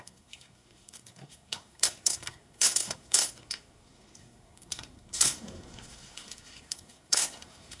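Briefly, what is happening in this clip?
Irregular sharp clicks and crackles of small lock washers being pushed out of individual plastic blister packs.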